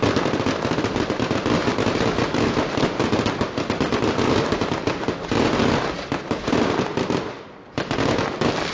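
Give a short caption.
Aerial fireworks barrage: a dense, continuous run of rapid bangs and crackle from bursting shells.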